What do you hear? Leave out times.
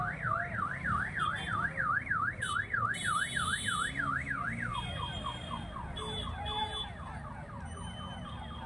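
Vehicle anti-theft alarm cycling through its tones over a low crowd and traffic rumble: quick beeps.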